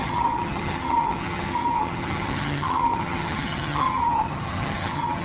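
Ford 6610 tractor's four-cylinder diesel engine running at idle with a steady low throb. Over it, a short falling chirp repeats about once a second.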